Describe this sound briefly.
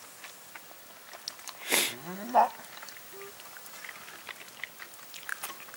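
Close-up slurping and chewing of hot salmon hot pot eaten with chopsticks, in many short, irregular slurps with pauses between them.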